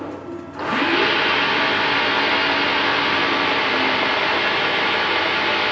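Grizzly G0602 bench lathe, driven by a VFD, ramping up about a second in after a short lull, now turning the other way. It then runs steadily at around 760 rpm with an even whir from its spindle and drive belt.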